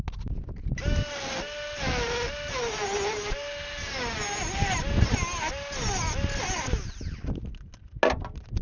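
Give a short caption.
Angle grinder cutting a slot into a steel 7/8-inch socket clamped in a vise, in several bouts, its pitch wavering as the disc bites into the metal.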